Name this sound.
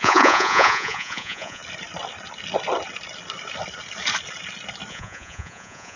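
water splash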